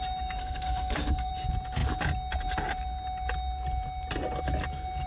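Scattered sharp clicks and knocks of plastic trim being handled and pried loose: the center-console panel holding the AUX and USB ports of a 2017 Hyundai Elantra SE is pulled free of its clips. A thin steady tone runs underneath.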